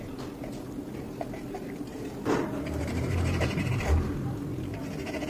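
A knife slicing through a rolled laphing sheet on a plate. There are faint scratchy scraping sounds against the plate and soft handling noises, with a sharp knock about two seconds in.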